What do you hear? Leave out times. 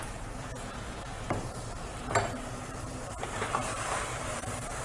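Wooden spatula stirring bird pieces through a thick masala in an aluminium pressure cooker, the masala sizzling over the heat.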